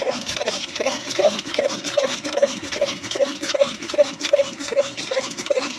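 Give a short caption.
Old single-cylinder stationary diesel engine running at slow speed.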